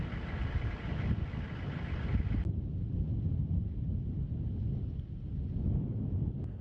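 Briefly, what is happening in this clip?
Wind buffeting the microphone in a low, uneven rumble.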